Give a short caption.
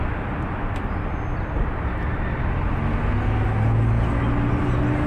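Street traffic: a steady rumble of passing vehicles.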